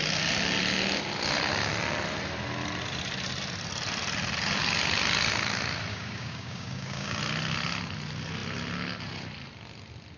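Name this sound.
motorcycle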